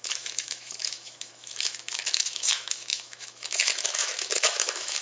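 Foil trading-card pack wrapper crinkling and crackling as it is handled, in quick irregular runs that grow busier in the second half.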